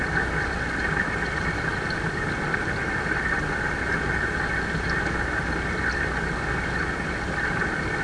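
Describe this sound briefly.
Water from a small pond waterfall splashing steadily into a koi pond, a constant even rush.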